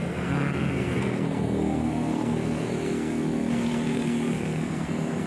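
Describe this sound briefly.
A large truck's diesel engine idling with a steady low drone.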